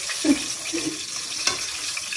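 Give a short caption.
Hot oil sizzling steadily as battered red devil cichlid pieces deep-fry in a wok.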